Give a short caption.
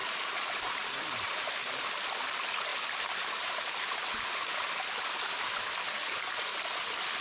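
Water running and splashing over rocks in a small mountain stream, with a jet from a plastic spring pipe pouring onto the stones.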